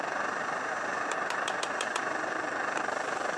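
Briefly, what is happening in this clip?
A spoon stirring coffee in an insulated camp mug.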